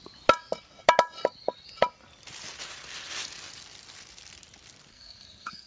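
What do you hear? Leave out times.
Kitchen knife chopping on a wooden cutting board.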